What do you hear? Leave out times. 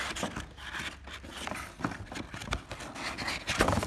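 Plastic bags and cardboard packaging crinkling and rustling in irregular bursts as a blender is unpacked from its box, with two sharp knocks.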